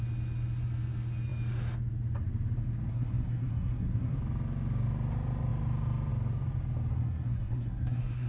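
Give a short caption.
Vehicle engine running steadily while an electric winch hauls a side-by-side up a rock ledge.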